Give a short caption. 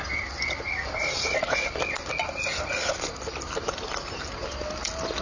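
Wooden chopsticks clicking and scraping against a metal brass bowl as dry-mixed noodles are stirred and lifted, giving many short, sharp ticks.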